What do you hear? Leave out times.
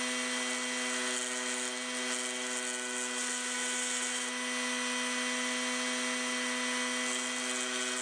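Electric bench grinder running steadily, with a constant motor hum and a continuous hiss as a steel sword blade is held against its wheel and ground.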